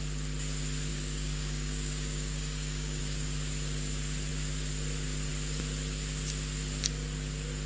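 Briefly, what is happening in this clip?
Steady electrical hum and hiss with a thin high whine, from the nest-box webcam's audio feed.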